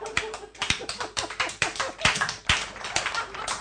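A few people clapping unevenly in a small room, with voices underneath.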